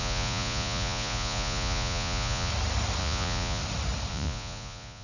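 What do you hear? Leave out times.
Steady rushing outdoor noise with a strong low rumble underneath.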